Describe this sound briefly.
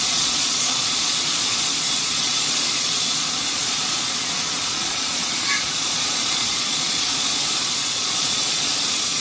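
Horizontal band sawmill running with a steady, even noise as its blade saws through a teak log on the carriage.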